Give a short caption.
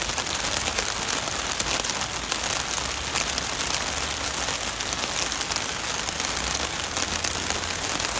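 Heavy rain pouring steadily onto pavement and a flooded road, a dense, even hiss of downpour that doesn't let up.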